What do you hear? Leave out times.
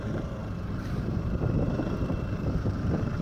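A small fishing boat under way at sea: a steady, loud low rumble of motor and wind, with water washing along the hull.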